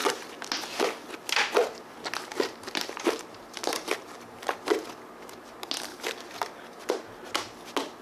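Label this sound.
slime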